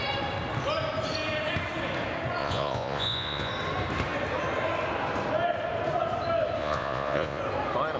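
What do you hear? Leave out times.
A basketball bouncing on a gym floor during a game, with indistinct voices of spectators and players going on throughout in the echoing hall.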